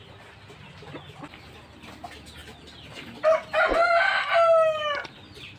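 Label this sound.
rooster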